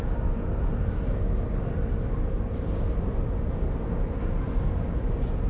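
Steady low outdoor rumble with a faint, even hum above it.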